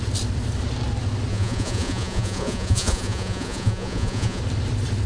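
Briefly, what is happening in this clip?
Steady low drone of a sardine purse seiner's engine running while the net is hauled, with a few short knocks on deck.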